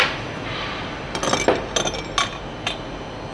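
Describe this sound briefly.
Steel press-tool parts (spacer tubes, washers and a threaded bar) clinking and knocking against each other and the trailing arm's bush eye as they are fitted together by hand, in irregular clusters of sharp metallic clicks.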